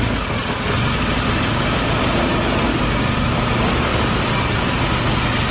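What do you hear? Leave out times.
1970 Kawasaki 650-W1SA's vertical-twin engine idling steadily through its stock mufflers.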